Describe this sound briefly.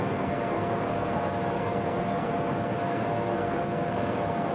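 Concrete mixer truck's diesel engine held at raised revs, running steadily with a steady whine as it drives the drum round to churn wash water inside it.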